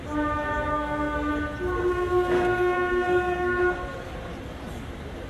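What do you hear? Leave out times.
Two-tone horn of an approaching British diesel multiple unit.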